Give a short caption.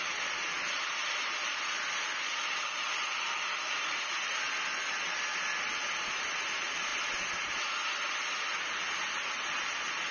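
Electric angle grinder with an abrasive disc grinding the steel blade of a billhook, a steady loud high-pitched grinding noise as the edge is ground.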